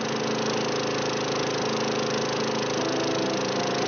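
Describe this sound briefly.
Small single-cylinder gasoline engine driving a portable generator, running steadily while the generator carries house circuits through a manual transfer switch.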